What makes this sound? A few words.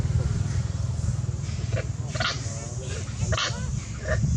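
macaque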